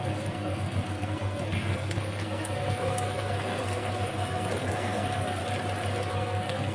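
A steady low mechanical hum with a faint high whine held through most of it. Over it are light, sparse crackles from chicken simmering in sauce in a frying pan.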